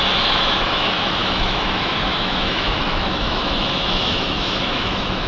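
Embraer E190 jet's turbofan engines running loud and steady, the sound easing slightly as it goes, with a high hiss that fades about half a second in.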